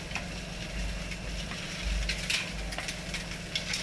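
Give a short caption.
Burning painted canvas and its wooden frame crackling.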